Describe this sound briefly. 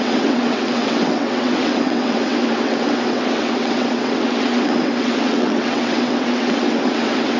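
Small boat's engine running at a steady pitch.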